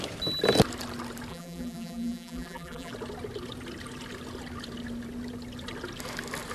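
Water trickling and lapping against a kayak's hull, with a sharp click just under a second in followed by a steady low hum.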